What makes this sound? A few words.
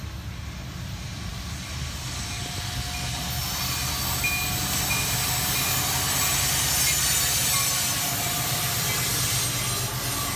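freight train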